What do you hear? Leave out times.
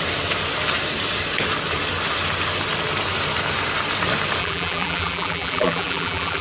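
Pork strips in sauce sizzling faintly in a frying pan.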